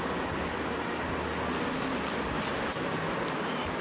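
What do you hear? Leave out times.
Small scissors snipping through thin chart card, short sharp clicks at irregular intervals as a finger hole is cut out of a puppet piece, over a steady background hiss.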